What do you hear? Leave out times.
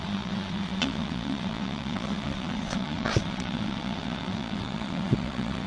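Split air conditioner's outdoor unit running under load, a steady compressor hum with the condenser fan, while it is being charged with R32 refrigerant.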